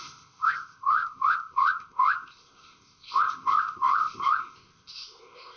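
A run of short squeaky chirps, each starting with a click: five in quick succession, then four more after a pause of about a second.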